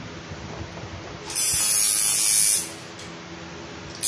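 Tattoo machine running in one burst of a little over a second, switching on and off abruptly, with a high-pitched whine over a buzz.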